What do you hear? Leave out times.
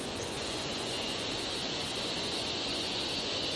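Bush ambience: a steady insect drone over an even hiss.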